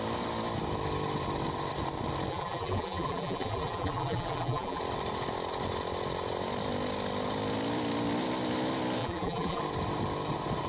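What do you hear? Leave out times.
Honda CRF450R dirt bike's single-cylinder four-stroke engine revving up and down as it is ridden. Heard close up from the swingarm, over a steady rush of wind and tyre noise.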